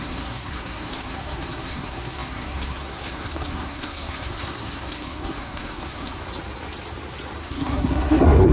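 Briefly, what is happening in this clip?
Thunderstorm: steady rain hiss fading in.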